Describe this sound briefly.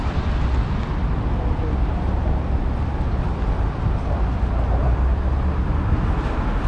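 Steady rainy city-street ambience: a constant hiss of rain and traffic, with a low wind rumble on the microphone.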